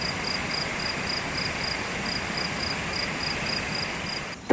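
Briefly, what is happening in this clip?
Night ambience.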